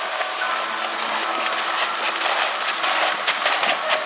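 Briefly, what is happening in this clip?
Hoofbeats of a ridden Thoroughbred horse on a soft dirt arena: a steady run of dull thuds.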